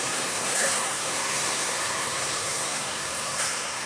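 Road traffic on a wet road: a loaded truck and a motorbike passing close by, a steady wash of engine and tyre noise. Two brief sharp sounds come about a second in and near the end, and the sound changes abruptly just before the end.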